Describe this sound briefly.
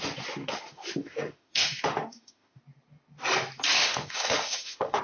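Hands handling and opening trading-card packaging: irregular rustling, scraping and light clicks of cardboard and plastic, in bursts with short pauses.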